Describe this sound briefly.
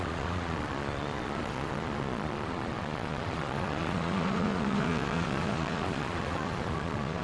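Steady road traffic on a city street.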